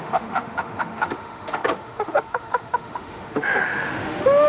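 A man laughing in a quick string of short chuckles, ending in one drawn-out laugh that rises and falls in pitch.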